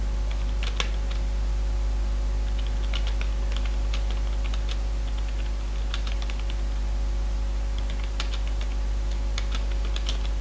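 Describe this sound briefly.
Computer keyboard typing in short, irregular bursts of keystrokes, faint, over a steady low hum.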